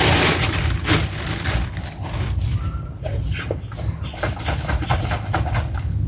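A plastic bag rustling and crinkling as it is handled, loudest in the first second, then faint scattered clicks and light rustles.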